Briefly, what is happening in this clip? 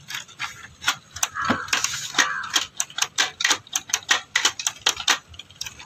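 Plastic clicking of an old cassette deck's piano-key buttons and mechanism being pressed and handled.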